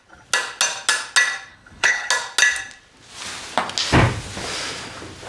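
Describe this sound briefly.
Quick rhythmic scraping strokes on rusty metal.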